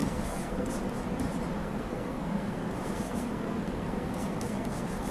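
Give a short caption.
Stylus scratching on a tablet screen in several short strokes while handwriting an equation, over a faint steady background hum.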